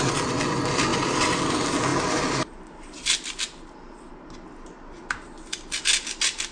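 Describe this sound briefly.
Handheld kitchen blowtorch burning with a steady hiss as it sears a tuna steak in a pan.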